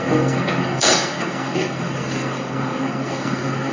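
A single sharp knock about a second in, dying away quickly, over a faint low steady hum.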